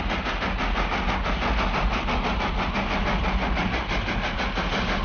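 Steam locomotive running at speed, its exhaust beating out rapid, even chuffs about five or six times a second over the steady rumble of the train.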